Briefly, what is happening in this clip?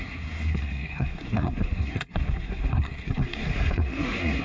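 KTM 300 two-stroke enduro bike engine revving up and down as the bike is ridden hard along a rough trail, with frequent sharp knocks and rattles from the bumps.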